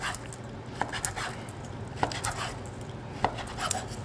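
Kitchen knife cutting a thick slice of ham into strips on a cutting board: faint, separate taps of the blade striking the board, roughly one or two a second.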